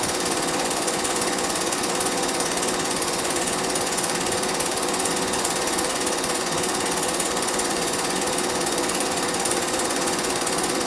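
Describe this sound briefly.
Film projector running: a steady mechanical clatter from its film-advance mechanism with a low hum underneath, unbroken throughout.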